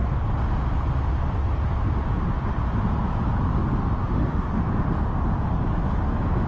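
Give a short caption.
Car driving on city streets: a steady low engine hum with tyre and road noise.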